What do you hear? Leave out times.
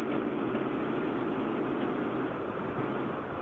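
Steady noise coming in over a telephone line from a dial-in caller's end, cut off sharply above the phone line's range, with a few faint ticks.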